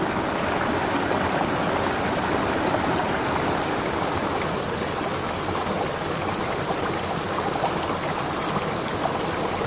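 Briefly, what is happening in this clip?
Small rocky woodland brook running over stones in little cascades.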